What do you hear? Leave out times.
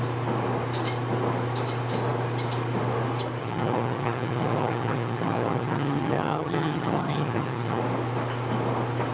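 Metal lathe running with a steady motor hum while a carbide tool takes a twenty-thousandths facing cut across a spinning cast iron workpiece. It is a big interrupted cut, so the tool knocks and chatters as it meets each solid section. The cutting noise eases off for a while.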